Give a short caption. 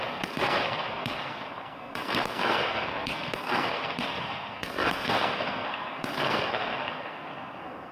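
TB156 Tropic firework battery firing.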